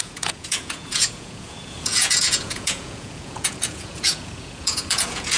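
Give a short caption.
Steel chain and turnbuckle clinking and jingling in quick irregular clusters as a screwdriver turns the turnbuckle to tension the chain around the tree trunk.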